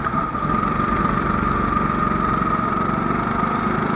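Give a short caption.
Rental go-kart engine running at race pace on track, its pitch rising and falling with throttle and speed through the corners.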